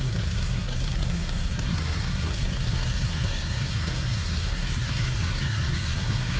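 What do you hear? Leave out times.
Cessna 182's six-cylinder piston engine and propeller running steadily at low taxi power, heard from outside the cabin.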